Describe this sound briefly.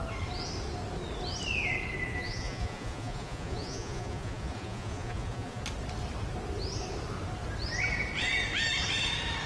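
Outdoor ambience with birds calling.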